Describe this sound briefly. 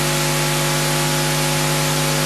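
Steady electrical hum with a buzz of many evenly spaced overtones over a faint hiss.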